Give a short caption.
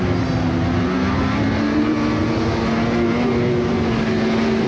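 Snowmobile engine running under way, its pitch rising and falling with the throttle.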